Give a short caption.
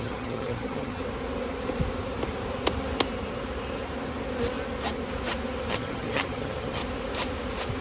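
A large mass of honey bees buzzing in a steady hum from an opened box hive, the colony stirred up as its combs are brushed off and lifted out.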